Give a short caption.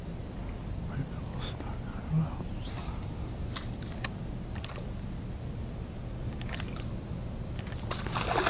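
Insects buzzing steadily at one high pitch over a low rumble.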